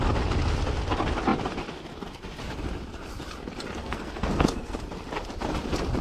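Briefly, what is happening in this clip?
Mountain bike descending a rocky, gravelly trail: tyres crunching over loose stone and the bike rattling with frequent sharp knocks, under a heavy, uneven rumble of wind buffeting the camera microphone.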